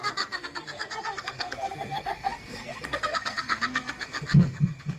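A boy laughing hard and uncontrollably in rapid, high-pitched ha-ha-ha runs of about six or seven pulses a second. A few louder, deeper laughs come near the end.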